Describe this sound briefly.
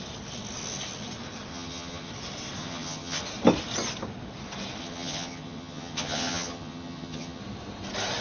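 Traxxas TRX-4 RC crawler's motor and gears whirring as its tyres scrape and grind over rocks and wooden planks, in uneven stretches.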